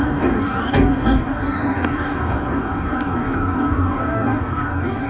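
Running sound inside a Tokyo Metro 03 series chopper-controlled subway motor car in motion: constant running noise with a set of steady whining tones, and a couple of sharp knocks from the wheels about a second in.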